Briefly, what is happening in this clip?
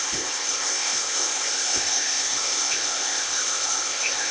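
Steam locomotive heard from the footplate: a steady hiss of steam.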